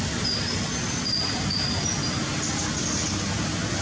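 Steady low rumble of outdoor background noise, with a few short, faint high-pitched squeaks between about half a second and two and a half seconds in.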